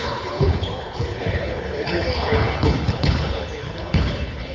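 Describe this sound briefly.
Players' voices and scattered sharp thumps of a ball bouncing on a hardwood gym floor between volleyball rallies, with a few short high squeaks.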